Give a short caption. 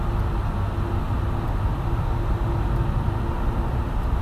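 A steady mechanical hum and hiss with a faint constant tone, unchanging throughout.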